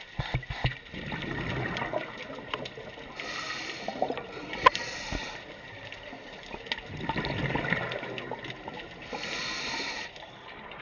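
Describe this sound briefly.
Scuba regulator exhaust bubbles gurgling, heard underwater.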